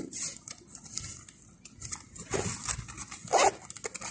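Soft rustling as small objects are handled, with a few short crackles a little after halfway and again about a second later.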